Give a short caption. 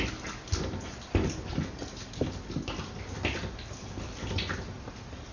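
Chopsticks stirring batter-coated chicken pieces in a glass bowl: wet squelching and slopping with irregular clicks of the chopsticks against the glass.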